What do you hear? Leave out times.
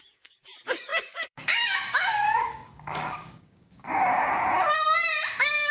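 Puppy whining and yelping.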